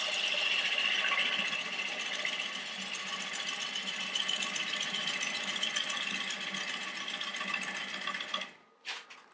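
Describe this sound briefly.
Bowl gouge cutting green maple on a spinning square bowl blank on a lathe, throwing off wet shavings.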